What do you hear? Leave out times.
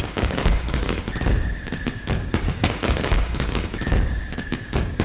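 Dense, continuous crackling and banging of fireworks over a deep rumble, starting abruptly.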